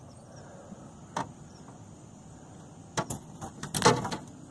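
Knocks and clicks of gear being handled in a small boat: a single click about one and a half seconds in, then a run of sharp knocks and rattles from about three seconds in, loudest around four seconds.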